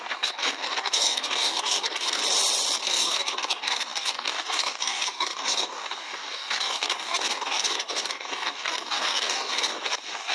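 Strong storm wind blowing across a ship's deck at sea: a loud, steady rushing noise that flutters and gusts without let-up.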